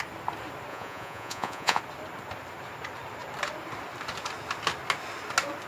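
Plastic packaging and pens of a brush pen set being handled, giving scattered sharp clicks and taps over a steady hiss, the loudest about one and a half seconds in and several close together near the end.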